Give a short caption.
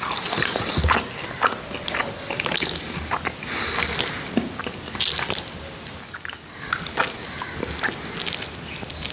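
Close-miked mouth sounds of a man biting and chewing hand-fed mouthfuls of chickpea curry with rice: many short, irregular clicks and smacks.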